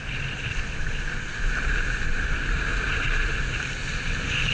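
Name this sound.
snowboard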